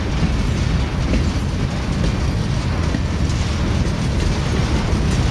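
Freight train of boxcars and tank cars rolling past: a steady rumble of steel wheels on rail, with irregular clicks as the wheels cross rail joints.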